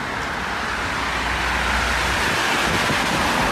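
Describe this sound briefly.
Street traffic: several cars passing one after another, each swelling and fading, over a steady low road rumble.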